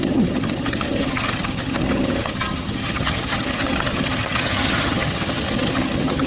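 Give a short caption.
Thin slices of Korean beef rib meat sizzling and crackling steadily on a hot griddle over a gas burner, with small pops throughout.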